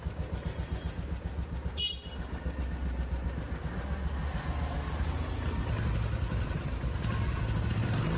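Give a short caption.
Royal Enfield motorcycle's single-cylinder engine ticking over with an even low thump.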